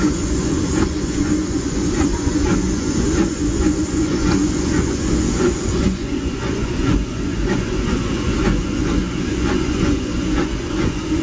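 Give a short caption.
Disneyland Railroad steam train running along the track, with a steady rumble and a continual clicking of wheels over the rail.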